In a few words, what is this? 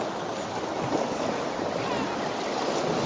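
sea waves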